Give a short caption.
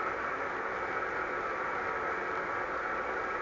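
HF amateur radio receiver hissing with band noise and static on the PSK31 frequencies, a steady rush confined to the sideband audio passband, with a few faint steady digital-signal tones mixed in. The band is a little noisy.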